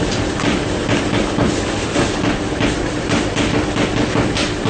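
Chalk writing on a blackboard: a quick, irregular run of sharp taps and short scratches, stroke after stroke, over a faint steady hum.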